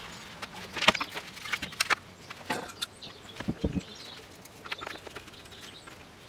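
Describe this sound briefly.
Scattered light clicks and taps of hard plastic helmet parts being handled and refitted to an Airoh GP550S motorcycle helmet with a screwdriver.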